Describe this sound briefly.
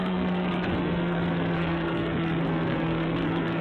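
Motorcycle engine running steadily at cruising speed under heavy wind noise.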